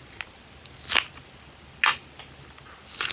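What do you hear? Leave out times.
Hard plastic clicking and knocking as a plastic pineapple-shaped container is handled and opened.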